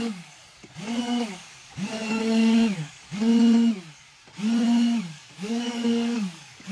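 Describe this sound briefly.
Concrete poker vibrator working fresh concrete in beam formwork.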